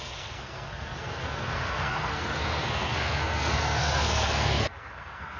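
Heavy truck approaching and passing on a wet motorway: a low engine rumble with tyre hiss that swells, then cuts off suddenly about four and a half seconds in.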